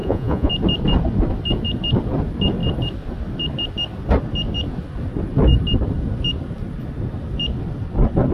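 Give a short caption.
Electric unicycle's high-speed alarm: short high beeps in twos and threes, repeating quickly, over wind and tyre rumble on asphalt with a few knocks.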